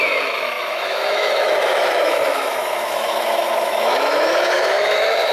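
Radio-controlled Volvo L250GS wheel loader model running, its motors and gears whining over gritty noise. The whine falls in pitch over the first couple of seconds, holds low, then rises again about four seconds in as the loader slows and speeds up.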